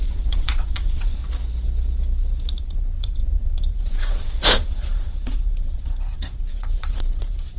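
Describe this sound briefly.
Close-up handling noises of fine wires being twisted and soldered: scattered light clicks and crackles.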